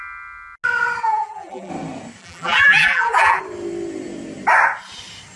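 A dog and cat facing off: a long falling moan-like call, then a small dog yapping sharply three times, with a lower drawn-out call between the yaps. A fading chime ends just under half a second in.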